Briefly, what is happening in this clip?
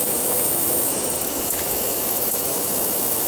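Handsome meadow katydid (Orchelimum pulchellum) singing.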